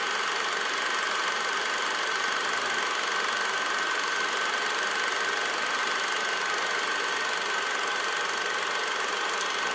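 16mm film projector running: a steady mechanical whir with a thin, high, steady tone over it.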